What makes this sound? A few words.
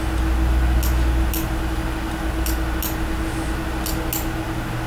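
computer mouse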